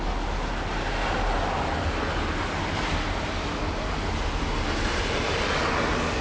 Zentrum-Süd, Leipzig, Deutschland - Karli-street in rain at night
Karli-street in rain at night from the balcony of the attic floor, cars passing by.
recorded with H2 Zoom
Sachsen, Deutschland, European Union